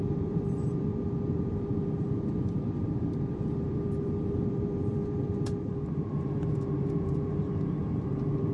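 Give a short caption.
Airbus A320 cabin noise from a window seat over the wing on approach: a steady rush of airflow and engine hum carrying a steady droning tone.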